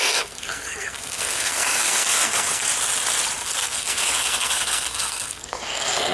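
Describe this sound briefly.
Thin polythene bags crinkling and rustling irregularly as they are handled, opened out and fitted one inside another.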